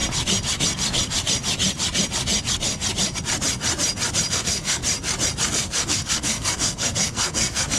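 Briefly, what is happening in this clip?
A hand saw cutting through wood in a quick, steady back-and-forth rhythm.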